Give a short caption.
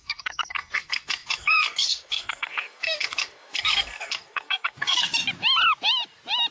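Purple swamphens calling: a dense run of rapid, repeated short calls, often overlapping.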